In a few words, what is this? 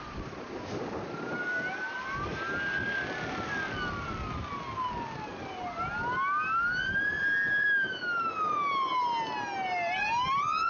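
siren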